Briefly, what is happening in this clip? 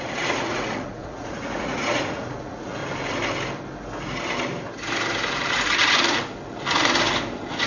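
Bench drill press running.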